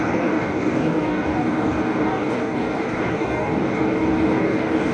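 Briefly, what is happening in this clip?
Model trains running on an exhibition layout: a steady rolling rumble of wheels on track, with a faint steady hum.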